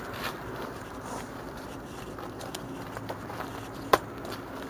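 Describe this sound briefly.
Veloped rollator's wheels rolling over a snowy pavement, a steady rumbling hiss of tyres on snow, with two sharp knocks.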